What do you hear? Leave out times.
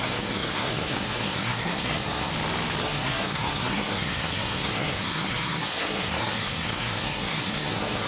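Nitromethane-burning Top Fuel Hemi dragster engine running steadily during a pit warm-up, heard from a few metres away. It is so loud that it overloads the microphone into a harsh, even hiss.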